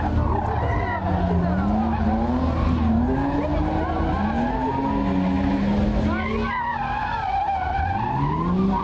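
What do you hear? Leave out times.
Drift cars sliding through the course: engines revving up and down again and again in quick bursts over a continuous, wavering tyre squeal.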